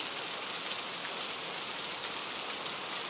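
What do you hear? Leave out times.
Steady rain: an even hiss of many small drops falling without a break.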